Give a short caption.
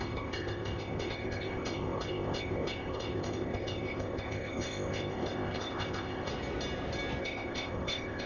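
Diesel freight locomotives, an EMD GP10 and Alco M420s, passing slowly with their engines running, while a grade-crossing warning bell rings steadily.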